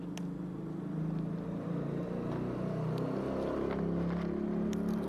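Smart-key motorcycle engine idling steadily, growing somewhat louder about halfway through.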